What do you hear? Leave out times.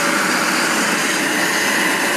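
Kamaz fire truck's diesel engine running close by, a steady rough, rasping noise.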